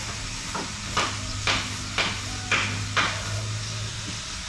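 Hammer blows on wood, about six strikes roughly two a second, the first faint, stopping a little past the middle.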